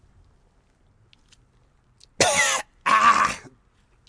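A man coughing twice in quick succession, two loud, harsh coughs about two and a half seconds in.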